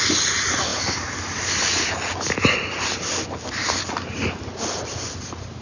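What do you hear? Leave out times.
Pen strokes scratching on paper, faint, in short irregular bursts.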